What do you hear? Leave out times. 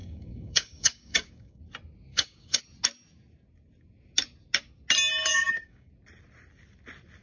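Hammer blows on a pry bar driven against the stuck timing gear of a Wisconsin V4 engine.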